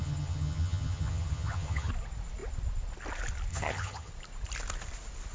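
Low rumble of wind on the microphone, then, about three seconds in, a small snakehead (haruan) splashing at the water's surface as it strikes the lure and is hooked, with a short run of sharp splashes near the end.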